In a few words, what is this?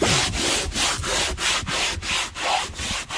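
cloth rag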